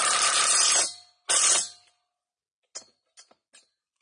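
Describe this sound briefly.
Power drill driving a screw into a wooden garden-bed board.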